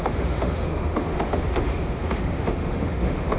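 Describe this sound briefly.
Loaded freight wagons rolling past: a steady low rumble with many short, irregular clicks from the wheels going over rail joints.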